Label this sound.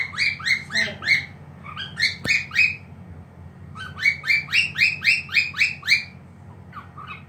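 cockatiel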